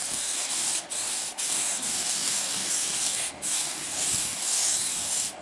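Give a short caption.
Sandpaper held by hand against a large red hardwood turning spinning on a wood lathe, giving a steady hissing rasp with a few brief breaks.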